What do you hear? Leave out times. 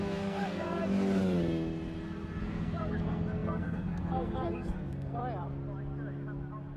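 Racing car engines at full throttle, an orange Mini among them, their pitch repeatedly climbing and dropping with gear changes as the cars run down the straight past the listener.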